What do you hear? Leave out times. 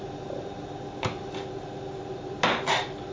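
Palette knife blade pressing down through thin dough and knocking on a hard worktop, about seven sharp separate taps.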